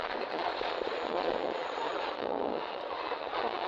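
Rally car engine heard from inside the cockpit, off the throttle and downshifted from fourth to second gear under braking, with dense mechanical and road noise; near the end the engine pulls again with rising pitch.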